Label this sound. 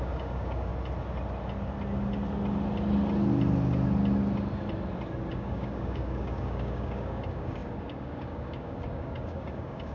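turn signal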